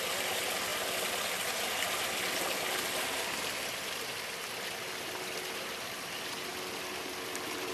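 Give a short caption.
Steady rush of running water, as of water flowing in a storm drain beneath its cast-iron grate.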